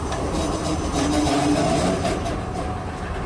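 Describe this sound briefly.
Freight train cars rolling along jointed track with a steady rumble and clatter of wheels.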